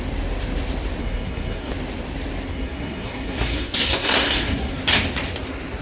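Paper banknotes rustling as they are let go and land in a plastic tub: a longer rustle about four seconds in and a short one about a second later.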